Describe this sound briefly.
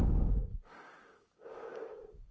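Heavy, laboured breathing of a climber near the summit at high altitude, close to the microphone: several breaths in a row.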